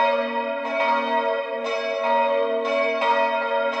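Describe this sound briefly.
Church bells ringing.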